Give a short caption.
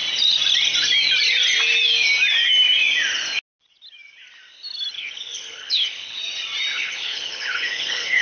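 Birdsong from several birds: bursts of quick chirps and trills over a steady high-pitched background hum.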